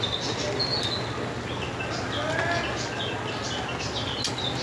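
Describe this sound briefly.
Small birds chirping in short, high, repeated calls, with a few sharp crunches from a person chewing crisp raw green papaya.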